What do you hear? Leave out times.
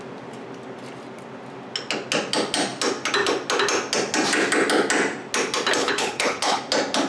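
Hand ratchet clicking in quick back-and-forth strokes, in bursts with short pauses, as the bolt of the steering rack's mounting bracket is run down.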